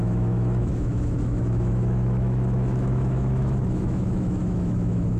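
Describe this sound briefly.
Yamaha MT-07's 689 cc parallel-twin engine pulling the bike along at speed.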